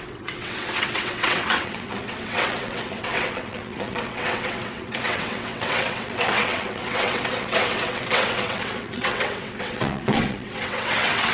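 Wrapping paper rustling and crinkling in irregular bursts as a box is wrapped, with paper cut by scissors and a couple of knocks of the box against a wooden floor.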